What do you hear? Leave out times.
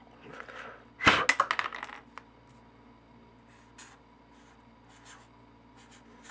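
A marker writing on a sheet of paper: short scratchy strokes.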